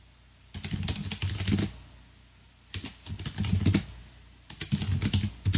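Typing on a computer keyboard: three short bursts of key clicks, each lasting about a second.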